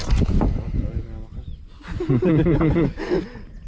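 A man's voice calling out briefly, untranscribed, about two seconds in, after a few sharp knocks at the start, with a low rumble underneath.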